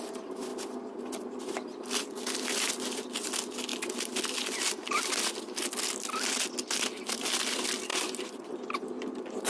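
Thin plastic bag crinkling and rustling as packaged groceries and bottles are packed into it by hand, with many irregular sharp crackles.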